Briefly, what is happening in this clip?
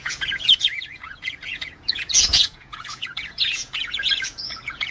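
Budgerigars chattering in a fast, near-continuous stream of high chirps, warbles and squawks with brief pauses: the budgie mating chatter played to bring budgies into breeding condition.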